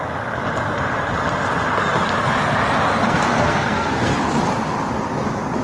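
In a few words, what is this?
vehicle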